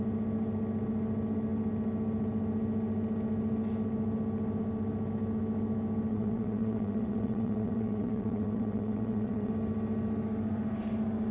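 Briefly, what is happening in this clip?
Sherp N amphibious ATV's turbocharged diesel engine idling steadily at about 1,000 rpm, heard from inside the cabin.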